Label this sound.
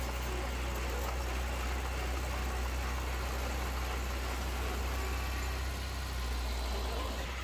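diesel engine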